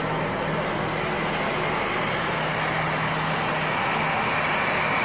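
Jet engines of a twin-engine Airbus A320 airliner rolling along the runway after landing: a steady, even rushing noise with a low hum underneath.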